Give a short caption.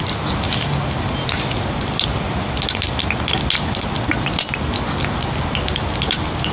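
Hot oil in a cast iron skillet heated by a solar water lens, sizzling faintly with many irregular sharp crackles and spits.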